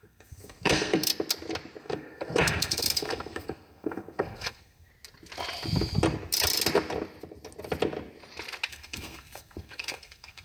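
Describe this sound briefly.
Hand socket ratchet clicking in runs of rapid strokes as it loosens a seat-belt buckle anchor bolt, with a few single metal knocks between.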